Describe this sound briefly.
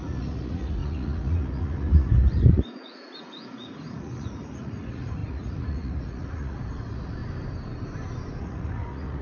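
Small birds chirping now and then over a steady outdoor hiss.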